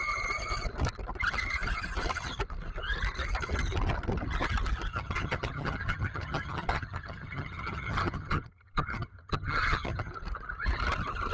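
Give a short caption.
Electric WLtoys RC buggy driving fast on wet gravel and dirt.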